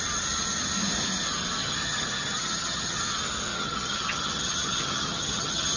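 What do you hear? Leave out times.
Dremel 8220 cordless rotary tool running steadily with a high-pitched whine, its small polishing wheel pressed against a copper-plated pendant to work diamond polishing compound into the surface.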